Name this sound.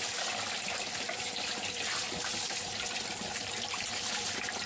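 water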